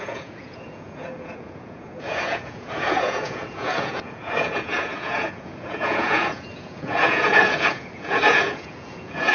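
A hand tool being worked back and forth along a bent wooden strip, about nine separate scraping strokes, roughly one a second. A different steady sound takes over suddenly near the end.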